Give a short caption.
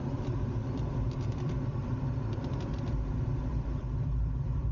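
Steady rush of airflow in a glider cockpit, with a variometer's low continuous tone.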